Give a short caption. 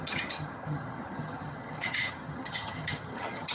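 Aerosol can of flat camouflage spray paint fired in light puffs: about eight brief hisses at irregular intervals.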